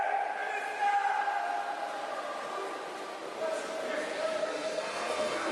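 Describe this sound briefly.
Players' voices calling out across an echoing indoor pool hall during a water polo game.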